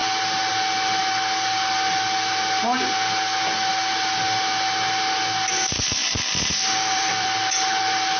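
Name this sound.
MIG welder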